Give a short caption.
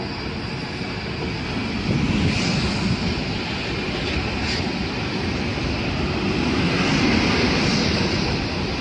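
Koleje Śląskie electric multiple unit running in along the platform, its wheels rumbling on the rails. The noise swells as the train passes close.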